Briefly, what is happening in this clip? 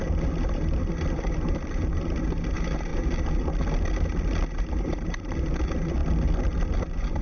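Wind buffeting the camera microphone and wheels rolling over gravel and dirt as a dog scooter is towed at speed by a husky: a loud, steady rumble.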